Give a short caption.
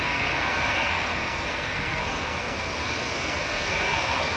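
Airbus A320-214 jet airliner with CFM56-5B engines at takeoff thrust as it lifts off and climbs away.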